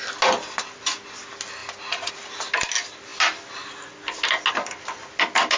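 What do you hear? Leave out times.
Irregular short bursts of clicks, knocks and ratcheting rattles as wood and metal parts and hand tools are handled and fitted to a wooden table saw fence lock, over a faint steady hum.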